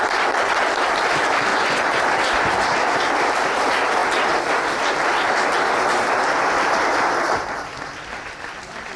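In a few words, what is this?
applause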